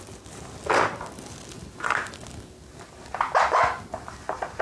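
Marker pen writing on a whiteboard: a few short, separate strokes, with a cluster of quicker ones near the end as numbers are written.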